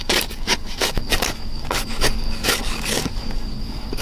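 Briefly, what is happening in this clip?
Hand tool scraping and knocking the bark off a log in a rapid, irregular series of strokes.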